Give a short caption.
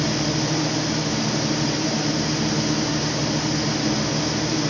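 A steady, unchanging mechanical hum with a low drone, like a fan or air-conditioning unit running, with a few faint ticks.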